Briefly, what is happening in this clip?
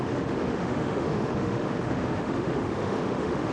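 The four Wright R-1820 Cyclone radial engines of a B-17G bomber running steadily, heard from inside the fuselage as an even, unbroken rumble mixed with rushing airflow.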